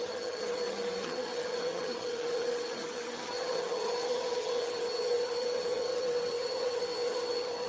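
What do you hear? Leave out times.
Bissell Helix Turbo upright vacuum cleaner running while it is pushed over carpet. A steady motor whine sits over a continuous rush of air.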